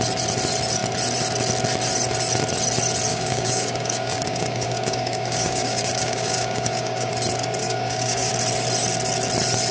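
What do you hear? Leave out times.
Laser engraver marking a design into a black metal belt clip: a steady high hiss and whine over a steady hum.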